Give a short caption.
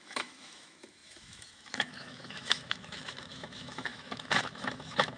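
Handling noise from a phone camera being carried outdoors: irregular clicks and knocks throughout.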